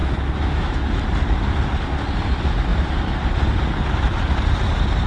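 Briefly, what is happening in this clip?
Royal Enfield Himalayan motorcycle riding along at road speed: a steady blend of engine, tyre and wind noise, with wind rumbling on the microphone.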